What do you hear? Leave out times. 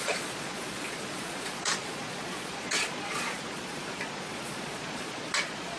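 Water spinach sizzling in a hot steel wok with fried beef.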